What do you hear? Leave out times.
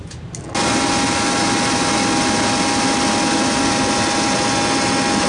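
Hanshin RCH-7 rotary screw air compressor with its Rotorcomp screw airend and electric motor running: a loud, steady mechanical noise with a held high whine.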